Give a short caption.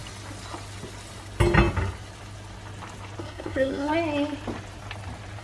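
Kimchi jjigae bubbling at a simmer in an enamelled cast-iron pot.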